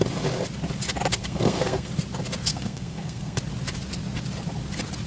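Pen tip tapping and scratching on paper in quick, irregular strokes, with a longer scratching stroke about one and a half seconds in. A steady low hum runs underneath.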